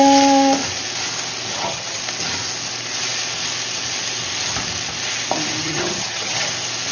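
Beef slices, garlic and onions sizzling steadily in hot oil in a frying pan, stirred and pushed around with a wooden spatula.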